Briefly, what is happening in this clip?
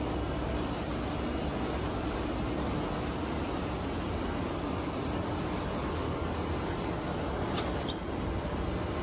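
Workshop machinery running steadily, giving an even rushing noise.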